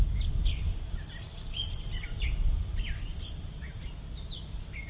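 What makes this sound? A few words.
wind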